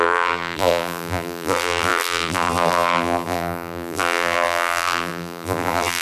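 A spoon scraping inside a plastic mixing bowl, emptying ice cream mixture into a plastic tub, with short scraping strokes and a few sharp knocks of utensil against plastic.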